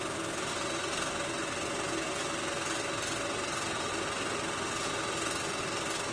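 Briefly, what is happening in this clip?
Film projector running steadily: an even mechanical whirr with several steady tones in it, unchanged throughout.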